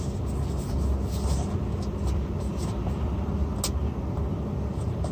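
Steady low rumble of an idling truck engine heard inside the cab, with faint clicks and rustles of a paper cup and its plastic lid being handled; one sharp click about three and a half seconds in.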